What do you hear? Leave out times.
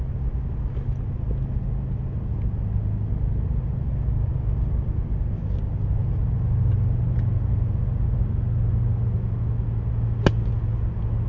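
Steady low rumble of distant traffic.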